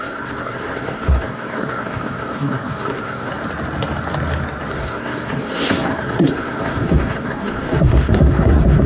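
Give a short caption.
Dye bath of wool fibre and citric acid simmering in a stainless steel roasting tray on a gas hob, a steady low bubbling hiss.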